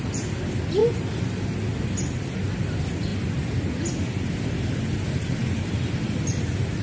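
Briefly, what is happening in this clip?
Outdoor ambience.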